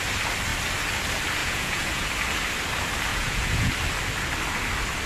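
Steady rush of falling water splashing into a pool from a large man-made waterfall, with a brief low thump about three and a half seconds in.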